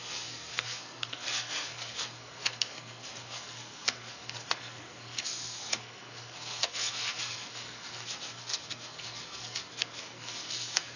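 Paper towel rustling and rubbing along a Cold Steel Kobun's oiled steel blade as the oil is wiped off, with scattered small clicks and taps.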